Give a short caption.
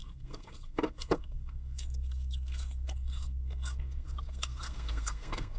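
Close-miked chewing and biting of McDonald's chicken nuggets and fries, with scattered crunches and mouth clicks, over a steady low hum inside a car cabin.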